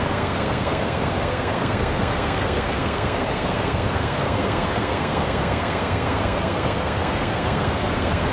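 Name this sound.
river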